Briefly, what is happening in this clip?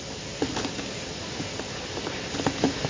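Close-up chewing of Pringles potato crisps.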